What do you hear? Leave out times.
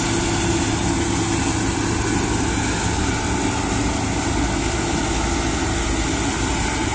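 Claas Lexion 660 combine harvester running steadily while harvesting.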